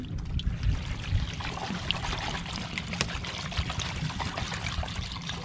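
Water pouring in a steady stream from a large plastic bottle into an aluminium cooking pot of shellfish and vegetables, filling it to make soup broth.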